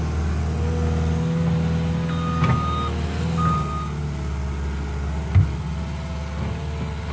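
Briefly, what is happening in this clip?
Cat 289D compact track loader's diesel engine running and working, its pitch shifting as it moves, with its backup alarm beeping in two runs of steady beeps while it reverses.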